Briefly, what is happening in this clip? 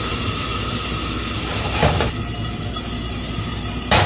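Water hissing and sizzling into steam in a very hot cast iron skillet under a glass lid.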